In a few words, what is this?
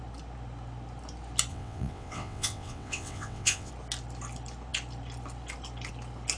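burp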